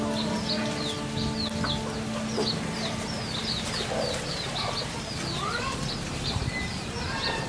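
Chickens: rapid high-pitched peeping, about four or five short chirps a second, with a few lower clucking calls around the middle.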